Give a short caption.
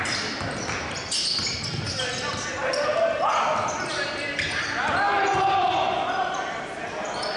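Basketball bouncing on a hardwood gym floor during play.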